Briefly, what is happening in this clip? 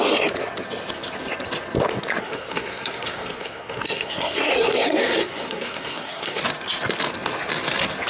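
Close-miked eating of spicy braised sheep head meat: wet chewing and biting with mouth clicks.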